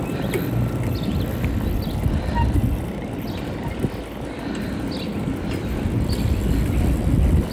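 Gusty wind rumbling on the microphone over the rolling of a bicycle's tyres on asphalt, with a few faint clicks.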